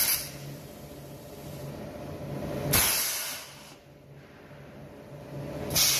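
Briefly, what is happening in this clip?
Steel-coil cut-to-length line running, its drive motors humming steadily while steel plate moves over the roller conveyor to the stacker.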